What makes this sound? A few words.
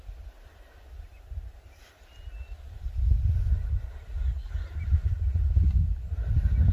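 wind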